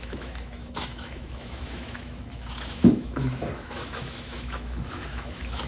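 Paper sandwich wrapper crinkling and rustling as it is handled and peeled back, with a single short low thump a little after the middle.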